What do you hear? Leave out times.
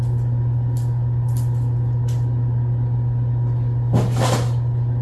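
A distant lawn mower drones as a steady low hum throughout. Scattered light clicks and rustles sound over it.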